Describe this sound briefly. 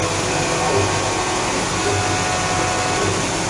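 CNC profile machining center milling an aluminium profile: a steady cutting whine made of several held tones over a loud hiss from the coolant spray at the cutter.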